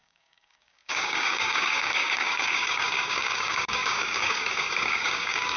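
Theatre audience applauding, the dense clapping starting abruptly about half a second in after a moment of silence and holding steady.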